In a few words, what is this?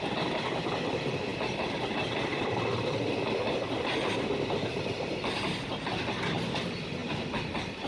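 freight train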